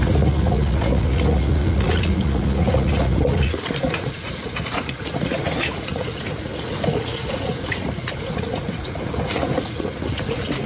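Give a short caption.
Tap water running and splashing into a colander of live blue crabs in a sink, with a few sharp clicks of metal tongs as they are stirred.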